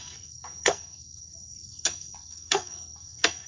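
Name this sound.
machete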